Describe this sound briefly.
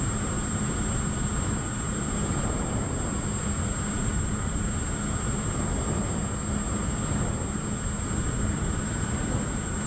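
Electric motor and propeller of an FPV model plane running steadily in cruise, heard from the onboard camera with a loud rush of wind over the microphone. A thin, steady high whine runs over it.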